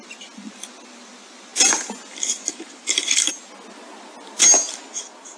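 Two sharp cracks about three seconds apart from an Airmaks Krait L .22 air rifle firing at rats, with clusters of short metallic clicks and clinks between and after them.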